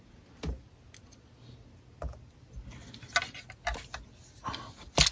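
Scattered clicks and knocks of hands working a plastic model locomotive truck and a screwdriver on a work mat. A busier run of small clicks starts about halfway in, and a sharper knock comes near the end.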